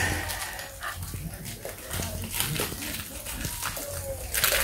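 A Maine Coon cat mouthing and chewing a new toy, making faint unappetising wet mouth noises and small cries. A rustling starts near the end.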